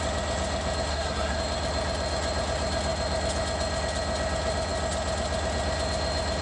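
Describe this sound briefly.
ScotRail Class 158 diesel multiple unit idling, its underfloor diesel engines giving a steady drone with a steady higher whine over it.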